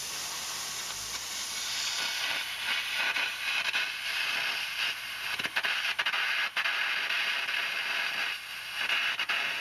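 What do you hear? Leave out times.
Air carbon arc gouging: a copper-coated carbon rod arcing against the steel of a worn scraper ejector rail while a compressed-air jet blows the molten metal away, making a loud, rough, steady hiss.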